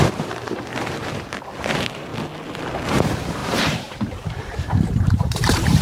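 Wind buffeting the microphone over water sloshing at a small boat's side, with a single sharp click a little past two and a half seconds in. About four and a half seconds in, a flounder let go from fish grippers splashes into the water.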